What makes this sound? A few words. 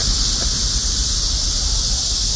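insects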